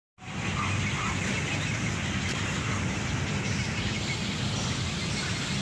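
Steady outdoor background noise with a low rumble and hiss, and a couple of faint bird calls about a second in.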